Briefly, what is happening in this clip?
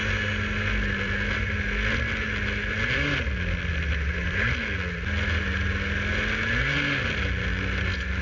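Ski-Doo snowmobile's two-stroke engine heard from on board while riding, its pitch repeatedly rising and falling as the throttle is blipped on and off.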